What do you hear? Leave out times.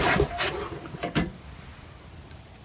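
A drill press used as a pen press.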